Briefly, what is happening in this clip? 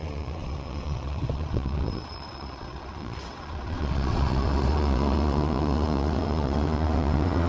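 City bus engine pulling away from a stop and accelerating past.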